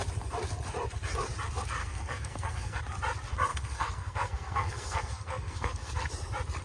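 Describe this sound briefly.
A dog panting rapidly and evenly after running and swimming, with a steady low rumble underneath.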